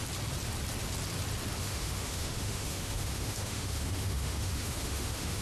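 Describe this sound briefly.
Steady rain with low thunder rumbling.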